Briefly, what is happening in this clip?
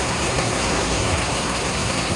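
Steady, even rush of water spraying and pouring onto a wet splash-pad floor in a large indoor water park hall.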